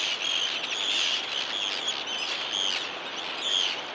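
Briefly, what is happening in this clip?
Colony of Arctic terns calling, many harsh, overlapping calls at once in a continuous chorus.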